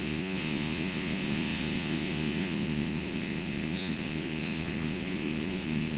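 Steady low background hum with no speech, and a few faint high chirps now and then.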